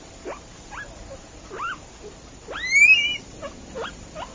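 Guinea pig squeaking while held down by hand: a string of short rising squeaks, with one loud, longer squeal about three seconds in.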